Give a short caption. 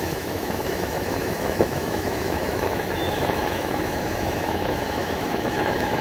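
Motorcycle being ridden at speed, its engine running steadily under a constant rush of road and wind noise.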